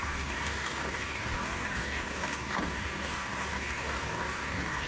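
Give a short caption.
1Zpresso hand coffee grinder grinding beans: a steady gritty crunching from the burrs as the handle is cranked.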